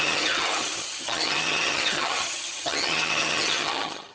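Airless paint sprayer running with a loud hiss, its pump surging in a repeating cycle about every second and a half, then shutting off near the end.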